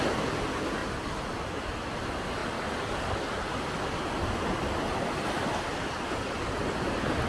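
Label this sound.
ocean waves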